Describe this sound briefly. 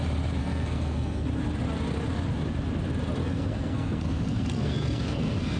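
Several motorcycle engines running at low revs as the bikes pull away and ride off one after another, a steady low engine sound throughout.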